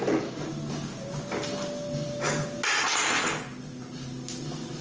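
Hammer blows on a wooden shoring prop, knocking the temporary support loose: a few spaced knocks, the loudest about three seconds in.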